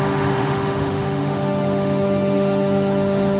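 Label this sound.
spray nozzle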